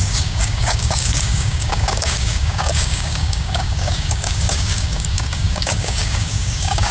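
Footsteps crunching irregularly through leaf litter and twigs on a forest floor, with scattered small snaps and crackles over a low steady rumble.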